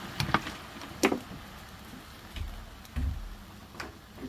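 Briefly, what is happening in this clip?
Cubed eggplant sizzling in oil in a frying pan, dying down gradually, with a few sharp ticks and clicks over it.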